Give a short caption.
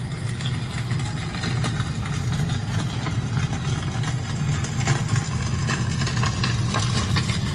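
Steady low drone of a running motor, engine-like, growing slowly louder.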